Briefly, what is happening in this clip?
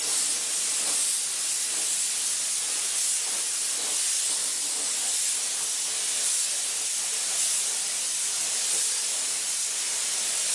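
Compressed-air gravity-feed paint spray gun hissing steadily as it lays down silver paint.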